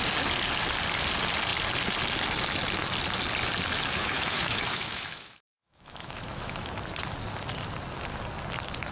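Banana-stem batter frying in hot oil in a wok over a wood fire: a loud, steady sizzling hiss. It cuts out briefly about five and a half seconds in and comes back quieter, with scattered sharp crackles.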